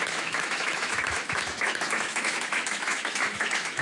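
Small audience applauding: many hands clapping at once in a dense, continuous clatter.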